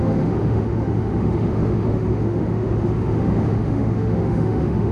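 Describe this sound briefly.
Steady airliner cabin noise in flight: an even rush of jet engines and airflow with a constant low hum.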